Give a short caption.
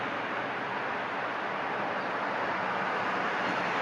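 A passing vehicle.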